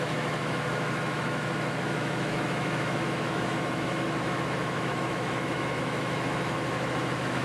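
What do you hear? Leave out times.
Diesel machinery in a ship's engine room running steadily, a loud continuous drone.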